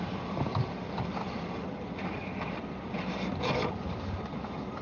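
Steady low hum of an idling car, with one sharp knock about half a second in and a brief scuffing sound around three and a half seconds in.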